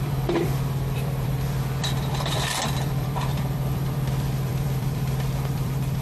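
Steady low hum inside a stopped semi truck's cab, with a light knock about half a second in and another about two and a half seconds in.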